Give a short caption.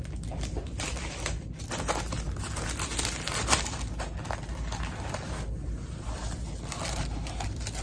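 Tissue paper in a gift box rustling and crinkling in short, uneven rustles as it is folded back and pulled aside, with a cloth dust bag being lifted out.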